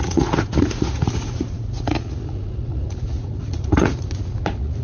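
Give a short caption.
Handling noise from a vintage Louis Vuitton Montsouris canvas-and-leather backpack being opened and felt through by hand.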